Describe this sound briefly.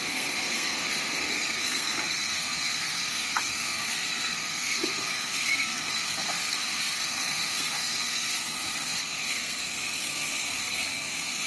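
Large vertical band saw running and ripping log wood: a steady loud hiss of the blade cutting.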